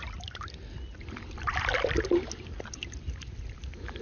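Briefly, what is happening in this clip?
Water sloshing and dripping as a gill net is lifted out of a canal by someone wading chest-deep.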